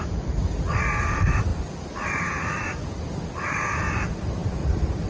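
A crow cawing four times at even intervals, each caw lasting under a second, the first already under way. Underneath is a low rumble of wind on the microphone, with a brief bump about a second in.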